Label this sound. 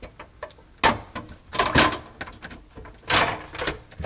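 handling noise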